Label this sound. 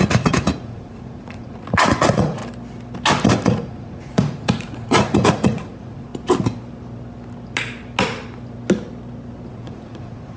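squeeze bottle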